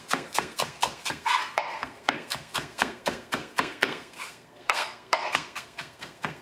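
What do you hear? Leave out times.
Chef's knife chopping parsley on a plastic cutting board.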